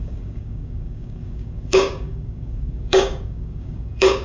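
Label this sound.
hammer tap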